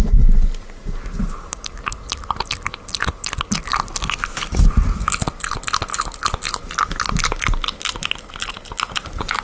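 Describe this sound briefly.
Close-miked ASMR hand and mouth sounds: many quick crackling clicks from fingers working over the microphone grille and wet mouth sounds.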